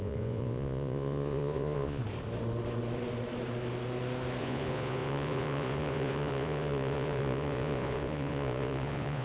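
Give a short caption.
Motorcycle engine pulling away.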